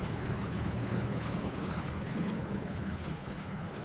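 Steady outdoor street background with a low hum of distant traffic.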